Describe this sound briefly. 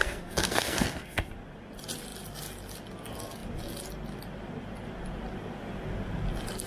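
Clear plastic packaging crinkling and rustling as a bagged parcel is handled, in irregular bursts.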